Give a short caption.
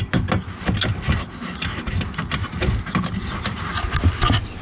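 Handling noise from a plastic lower dash trim panel being pressed and fitted into place.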